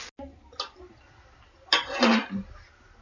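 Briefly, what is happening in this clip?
Milk ladled from a metal pot and poured into glass cups: several splashing pours.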